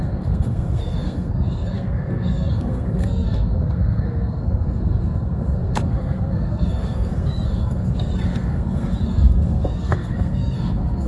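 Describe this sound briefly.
D2-steel fixed-blade bushcraft knife carving a point on a green wood stake, with soft shaving strokes and a few sharp ticks of the blade on the wood. Over it, a bird calls again and again in short downward chirps.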